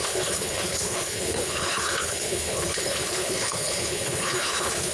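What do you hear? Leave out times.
A spatula stirring thick creamy masala gravy in a nonstick kadhai, with short, irregular scraping strokes against the pan over a faint steady sizzle of the gravy cooking.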